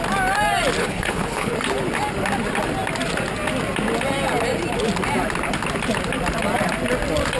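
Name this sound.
footsteps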